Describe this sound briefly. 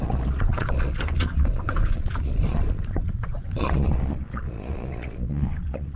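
Wind and water lapping against a wooden outrigger boat, with irregular clicks and knocks from a spinning reel and jigging rod being cranked against a hooked fish.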